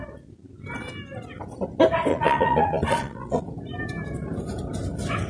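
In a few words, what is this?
animal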